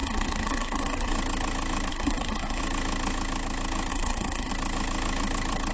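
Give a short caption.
A 105 hp TDI diesel engine idling steadily, heard up close at the flywheel housing, with a noise that the owner puts down to the flywheel.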